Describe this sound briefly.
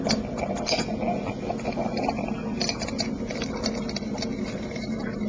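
Oxyhydrogen (HHO) torch flame burning into an aluminium drink can, giving irregular crackles and small pops over a low steady hum.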